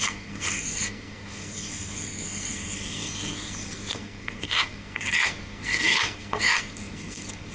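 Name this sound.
paint scraping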